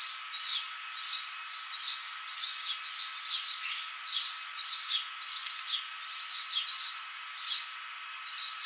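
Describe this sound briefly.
A small songbird chirping over and over.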